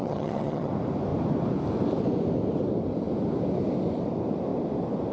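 Steady rush of sea surf breaking on the beach, mixed with wind blowing on the microphone.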